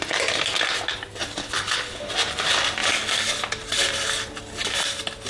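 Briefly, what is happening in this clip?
Dry baking ingredients, coarsely chopped nuts, chocolate, flour and baking powder, being tipped and scraped into a mixing bowl, with a run of irregular scraping and rustling strokes.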